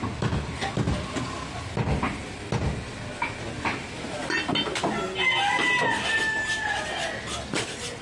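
A heavy cleaver chops goat meat on a wooden butcher's block in sharp, single knocks every half second to a second. A rooster crows once, starting about four seconds in.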